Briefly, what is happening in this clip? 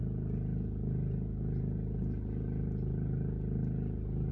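A boat's generator running steadily, a constant engine drone with a fast low pulse.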